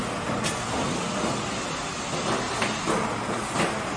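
Semi-automatic PET bottle blow-moulding machine running: a steady low hum under a rushing noise, with three sharp clicks, about half a second in, near three seconds and near the end.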